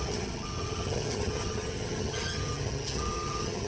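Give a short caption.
LiuGong wheel loader's diesel engine running under load while its reversing alarm beeps steadily and evenly.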